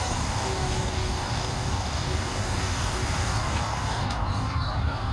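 Aerosol spray can hissing for about four seconds and then stopping, over a steady low rumble, with faint bird chirps.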